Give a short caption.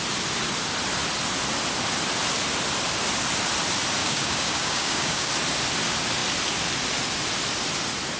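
Whitewater of Sol Duc Falls rushing over rocks: a steady hiss of falling water.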